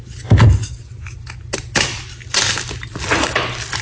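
A block of magnesium carbonate gym chalk snapped and broken apart by hand, with sharp dry cracks and crumbling. A dull thump about half a second in is the loudest sound; sharper snaps follow near two seconds and twice more before the end.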